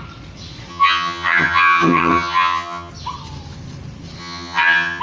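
A small dog barking in short, high-pitched yaps: a quick run of barks between about a half and two and a half seconds in, then two more near the end.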